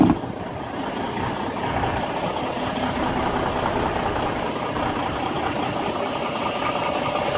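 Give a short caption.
Semi-truck's diesel engine idling steadily, heard close to the cab.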